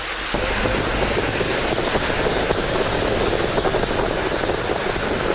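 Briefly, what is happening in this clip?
Steady ride noise inside a moving road vehicle on wet roads: tyre and engine noise with a faint wavering whine.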